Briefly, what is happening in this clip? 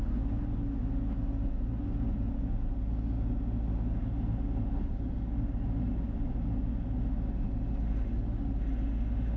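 Bobcat E42 mini excavator's diesel engine and hydraulics running steadily under load, heard from inside the cab, as the machine grabs and lifts stumps with its bucket and thumb.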